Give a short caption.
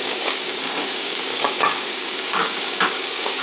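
Chopped onion sizzling in olive oil in a stainless sauté pan, a steady hiss, with about nine irregular knocks of a chef's knife dicing onion on a wooden cutting board.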